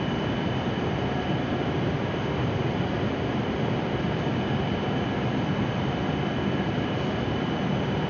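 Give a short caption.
W7 series Shinkansen train standing at the platform, its onboard equipment giving a steady hum with a high, constant whine.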